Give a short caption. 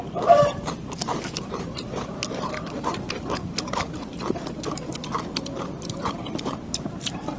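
Close-up chewing of raw vegetables with small crunching clicks.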